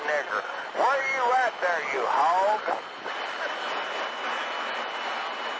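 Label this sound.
CB radio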